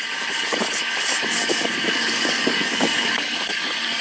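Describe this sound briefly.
Hand-held gouge cutting a spinning workpiece on a wood lathe: a steady, loud scraping hiss as shavings peel off, with many small ticks and a faint steady whine from the running lathe underneath.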